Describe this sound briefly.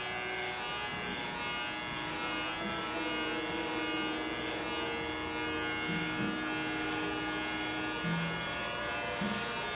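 Electric hair clippers buzzing steadily while cutting hair, with a few faint clicks.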